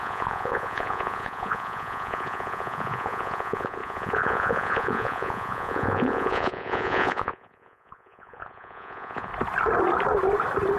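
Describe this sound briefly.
Muffled underwater ambience picked up by a waterproof camera held under lake water: a steady gurgling water noise with scattered small clicks and knocks.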